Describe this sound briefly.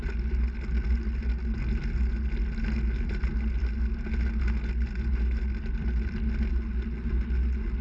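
Steady low rumble of wind buffeting the microphone and a handbike's tyres rolling on asphalt, heard from a camera mounted low on the moving handbike.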